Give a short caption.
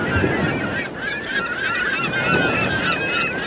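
A flock of birds, goose-like, calling in many overlapping honks over a steady rushing noise.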